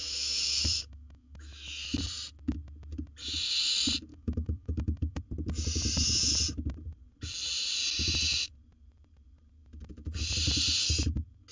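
Barn owl hissing calls, about six harsh breathy hisses of roughly a second each, coming one to two seconds apart. Between and under them come low knocks and scuffling from the birds moving in the wooden nest box.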